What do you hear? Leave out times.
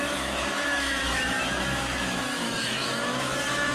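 Two radio-controlled 3D aerobatic helicopters flying together, their motors and rotors whining, the pitch rising and falling as they manoeuvre.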